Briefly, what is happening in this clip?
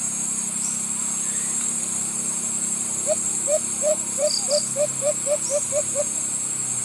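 White-eared brown dove calling.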